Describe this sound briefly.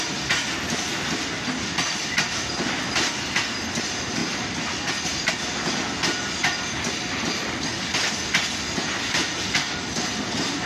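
Freight train of railway tank wagons rolling close past behind a diesel locomotive: a steady rumble with a regular clickety-clack of wheels over rail joints.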